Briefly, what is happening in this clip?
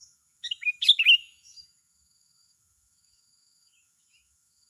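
Sooty-headed bulbuls singing back and forth in a duel: short bubbly chirped phrases.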